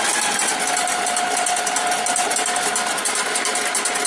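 Stand mixer running at medium speed, a steady motor whine with rapid irregular ticking, beating a warm chocolate-and-egg-yolk mousse base to cool it down.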